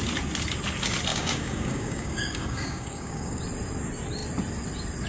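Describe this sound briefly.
Crinkling of a plastic snack packet over a steady low background rumble.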